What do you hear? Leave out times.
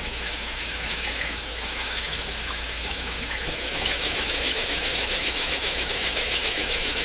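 Kitchen faucet running steadily onto rice in a mesh strainer, the water splashing into a stainless steel sink.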